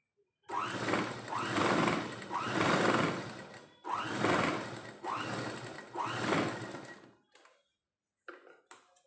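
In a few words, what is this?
sewing machine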